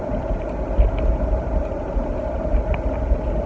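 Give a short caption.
Steady low rumble of a running car heard from inside its cabin, with a constant hum over it and a couple of faint ticks.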